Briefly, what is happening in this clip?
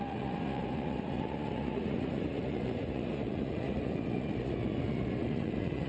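Can-Am Renegade 800R ATV's V-twin engine running at speed, heard from on board.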